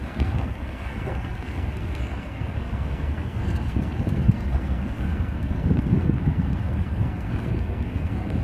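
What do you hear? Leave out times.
Freight cars (tank cars, covered hoppers and gondolas) rolling past at low speed: a steady low rumble of steel wheels on rail, with scattered clicks and clunks from the wheels.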